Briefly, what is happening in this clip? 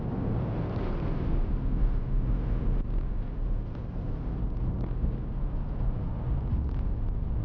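Road noise from a bike-mounted camera: passing traffic and a steady low wind rumble on the microphone while riding downhill.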